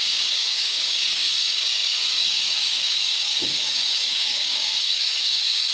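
Steady, even hiss, with one faint dull knock about three and a half seconds in.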